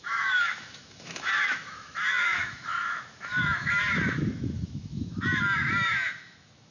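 A crow cawing about seven times in a ragged series, the last caw coming after a short pause, with a low rumble under the later calls.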